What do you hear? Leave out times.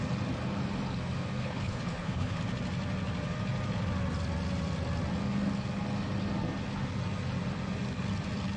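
Carlton 7015 tracked stump grinder running steadily while its cutter wheel grinds into a tree stump, the engine's pitch wavering slightly now and then under the load.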